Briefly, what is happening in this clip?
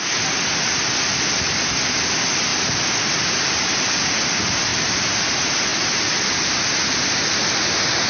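Water gushing out of a lift-irrigation pipeline's circular delivery outlet and pouring over its rim into a concrete chamber, a loud steady rushing.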